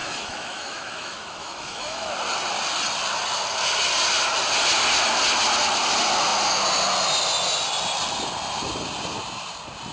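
Cessna Citation X business jet's twin Rolls-Royce AE 3007 turbofans on landing approach, passing low overhead. The jet noise swells to its loudest in the middle and then fades, with a high whine that falls in pitch as the jet goes by.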